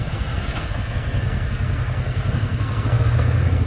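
Motorcycle engine running as the bike rides along a rough gravel road, getting louder about three seconds in.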